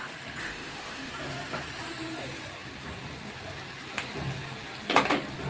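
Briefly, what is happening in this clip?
Onions and tomatoes frying in a metal kadhai: a steady sizzle.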